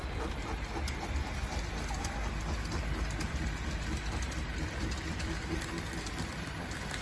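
N gauge model Class 66 diesel locomotive running slowly with container wagons: a quiet low motor hum with light irregular ticking of wheels on the track.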